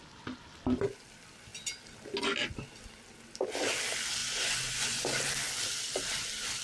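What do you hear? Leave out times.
Keema (minced meat) sizzling in a metal pan while being stirred with a wooden spatula. A few knocks of the spatula against the pan come first.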